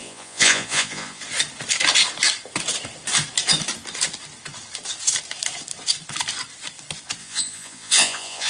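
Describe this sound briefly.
Irregular light metallic clicks and knocks of drum-brake parts being fitted by hand: brake shoes, springs and a wheel cylinder being put together and worked into place with a lever.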